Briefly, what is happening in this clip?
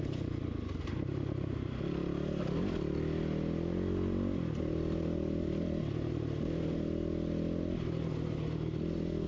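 Enduro dirt bike engine running under way, its revs climbing and dropping again and again as the rider works the throttle.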